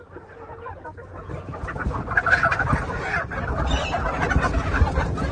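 A flock of Sonali chickens clucking and squawking in a commotion as they are chased to be caught, faint at first and growing louder from about one and a half seconds in, with scattered scuffling clicks.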